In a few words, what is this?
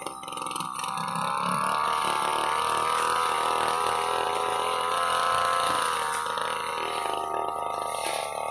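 brush cutter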